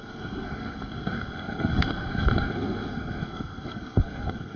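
Wind buffeting the camera microphone with rustling from movement, broken by sharp knocks and bumps about two, two and a half and four seconds in.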